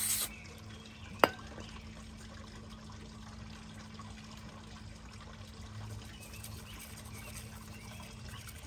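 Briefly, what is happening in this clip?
Short hissing sprays while small carburetor parts are cleaned.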